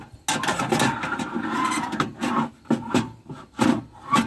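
A Coleman portable butane stove being slid into a wooden cubby shelf: it scrapes across the wood for a second or two, then knocks several times as it is pushed into place.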